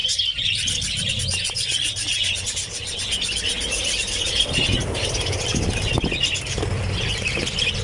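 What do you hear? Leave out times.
A colony of budgerigars chattering and chirping continuously, many birds at once.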